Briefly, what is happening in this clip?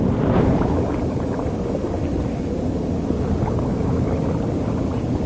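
Canoe paddle working in lake water: faint splashes and drips from the blade at a few moments, over a steady low hum and background noise.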